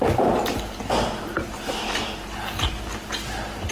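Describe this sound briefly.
Close mouth sounds of a person eating a large dumpling.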